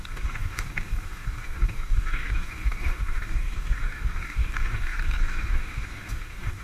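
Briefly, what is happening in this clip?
Wind buffeting the microphone and the rattle of a mountain bike rolling over a dirt singletrack.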